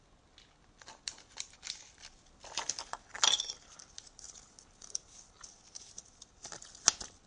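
Small clear plastic bags and a folded paper leaflet being handled and opened by hand, crinkling and rustling in short irregular spells, loudest about two and a half to three and a half seconds in and again near the end.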